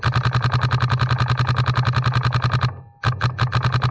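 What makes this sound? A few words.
paintball marker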